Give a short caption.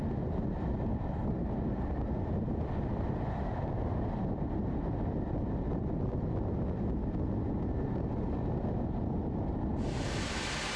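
Steam-hauled train running at speed, heard from a carriage window with a heavy, steady rush of wind on the microphone over the rolling noise.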